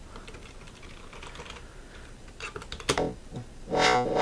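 Computer keyboard typing: irregular key clicks, with a short pitched sound about four seconds in.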